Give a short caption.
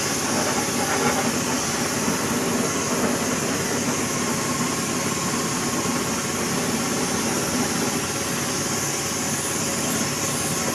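Compressed-air spray gun hissing steadily as it sprays the wheel during spray chroming, over the steady running of an air compressor.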